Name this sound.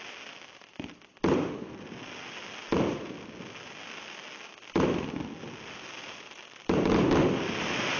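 fireworks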